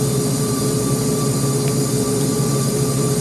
recording taken outside behind the Center for the Arts, by an air vent and water main on a wet and rainy day
Allentown, PA, USA, 9 December 2014, ~14:00